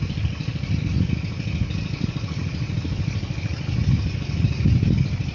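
A small engine running steadily, a low pulsing rumble with no change in speed.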